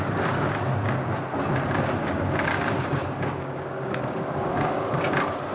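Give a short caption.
Konstal 105Na tram running along street track, heard from inside.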